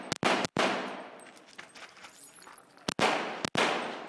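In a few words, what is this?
pistol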